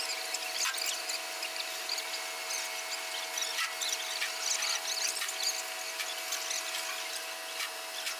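Segment launching gantry's lifting gear running as it lowers its lifting frame: a steady machine hum with many short, irregular high-pitched squeaks and scrapes, and a couple of faint clicks.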